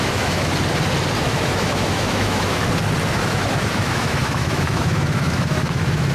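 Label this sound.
traffic and water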